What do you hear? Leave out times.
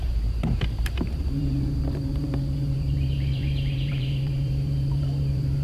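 Open-air ambience from a bass boat on a lake: a steady low rumble.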